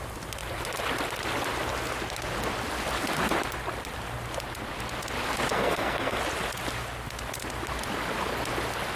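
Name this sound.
waves and campfire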